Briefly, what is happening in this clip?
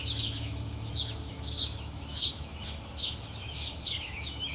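Birds chirping busily.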